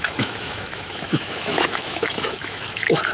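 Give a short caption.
Hands squelching and splashing in shallow muddy water while grabbing fish.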